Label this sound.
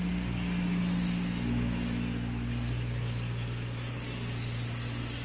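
spray gun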